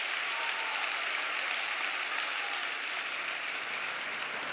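Large crowd of several thousand applauding, a steady wash of clapping that holds through the pause.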